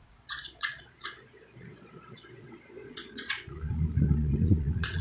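Sharp metallic clicks from a hand riveter as its handles are squeezed and its jaw mechanism snaps, about eight clicks at uneven intervals. A low rumble of handling noise joins in over the last couple of seconds.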